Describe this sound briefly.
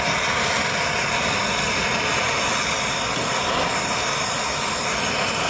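Brazing torch flame hissing steadily as it heats a copper refrigerant line joint on a new service valve.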